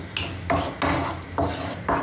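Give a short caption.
A spoon stirring tomato sauce in a nonstick frying pan, scraping and clicking against the pan at an uneven pace.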